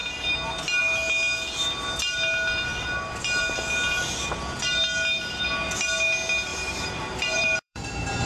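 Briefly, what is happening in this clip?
Steam locomotive bell ringing over and over.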